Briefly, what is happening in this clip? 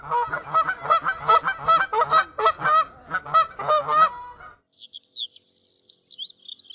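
Farmyard fowl calling.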